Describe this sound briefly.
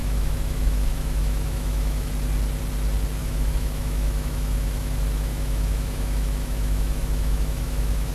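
Steady hiss with a low hum underneath and a faint high whine, unchanging throughout: the background noise of the recording.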